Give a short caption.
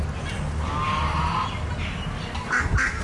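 Birds calling around a village yard.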